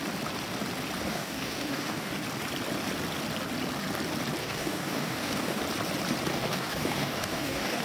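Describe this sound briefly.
Clear, shallow brook running over and between stones: a steady rush of water with a few louder surges of splashing.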